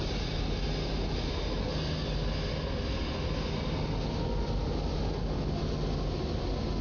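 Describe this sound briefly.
Loud, steady machinery noise.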